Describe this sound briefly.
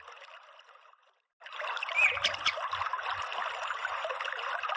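A steady rush of flowing stream water with an orange-headed thrush breaking in several times.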